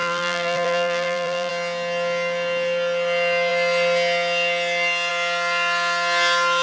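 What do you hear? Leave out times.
ACA P-10 outdoor warning siren sounding a steady chord at full pitch.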